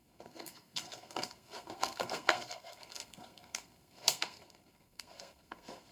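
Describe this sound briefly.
Small screwdriver working at the screws of a toy RC truck's plastic body in its cardboard packaging tray.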